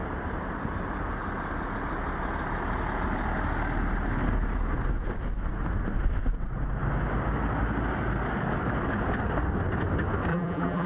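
Road traffic passing close by over rough, patched asphalt: tyre and engine noise of cars and a diesel concrete mixer truck. The sound swells to its loudest about halfway through as the truck goes past, with engines droning as the cars follow.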